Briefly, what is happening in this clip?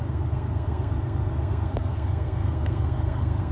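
Three Union Pacific diesel-electric locomotives approaching at the head of a freight train: a steady low engine rumble that grows gradually louder as they near.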